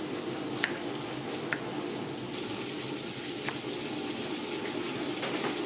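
Kitchen knife cutting carrot into strips on a wooden chopping board, the blade knocking the board several times at uneven intervals, over a steady low rushing noise.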